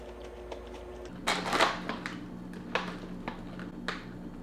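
Plastic cereal pouch crinkling as it is picked up and handled: a loud rustle about one and a half seconds in, then a few shorter crackles.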